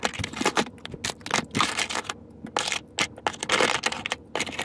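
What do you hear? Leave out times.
Small objects being picked up and set down on a nightstand while it is tidied.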